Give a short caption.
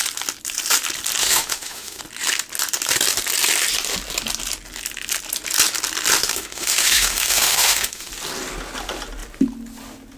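Foil wrappers of 2019-20 SP Authentic hockey card packs crinkling in irregular bursts as the packs are torn open and handled.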